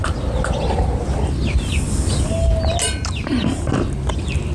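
Eating at a table: scattered mouth and hand clicks, with a metal brass bowl set down with a sharp ringing clink about three seconds in. Birds chirp faintly in the background.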